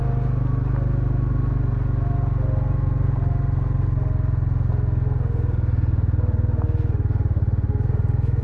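Motorcycle engine running steadily while ridden, heard from the bike itself, with a fast low pulsing that grows stronger in the second half.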